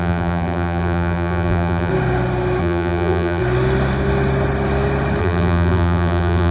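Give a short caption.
Farm tractor's diesel engine running steadily while pulling a loaded trailer.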